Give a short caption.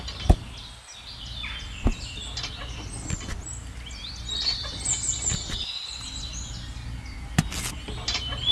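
Small clicks and taps of metal pins and plastic hitch parts being handled as a toy blade attachment is pinned to a miniature tractor's hitch, with birds chirping repeatedly and a low rumble that cuts in and out.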